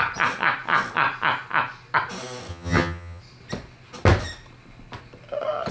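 A man laughing hard in a quick run of rhythmic bursts, about four or five a second, that fade out after a couple of seconds into scattered breaths. A sharp thump comes about four seconds in.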